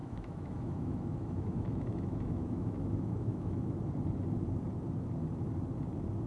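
Steady low road and tyre rumble inside the cabin of a moving Nissan Note e-POWER, growing a little louder about half a second in.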